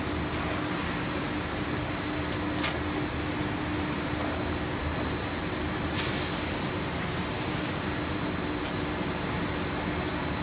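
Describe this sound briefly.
PET sheet extrusion line running in a factory: a steady machinery drone with a low hum and a faint high whine, broken by a few sharp clicks.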